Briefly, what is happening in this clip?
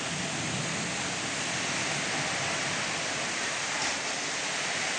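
Heavy downpour in strong wind: a steady, dense hiss of rain.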